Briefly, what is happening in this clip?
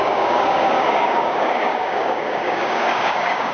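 East Coast InterCity 225 electric train (Class 91 locomotive and Mark 4 coaches) passing at speed: a continuous loud rush of wheels on rail with clickety-clack over the rail joints.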